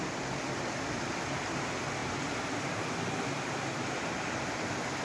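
Rushing river water, a steady, even roar of flowing water.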